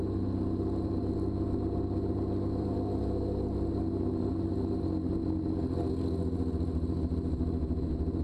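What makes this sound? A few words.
motorcycle engine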